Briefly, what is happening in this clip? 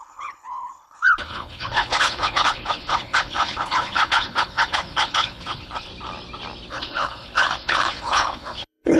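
A run of different bird sounds one after another.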